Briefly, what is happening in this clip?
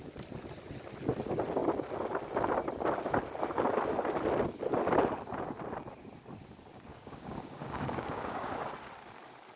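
Steady rush of a river in flood after heavy rain, with wind buffeting the microphone.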